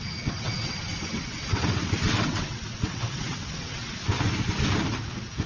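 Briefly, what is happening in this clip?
Automatic bag packing machine running its cycle: a sharp clack.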